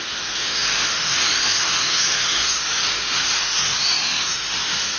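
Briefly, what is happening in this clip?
1/24-scale slot cars racing: their small electric motors whine continuously over a steady hiss, with many short rising and falling whines as the cars accelerate and brake through the corners.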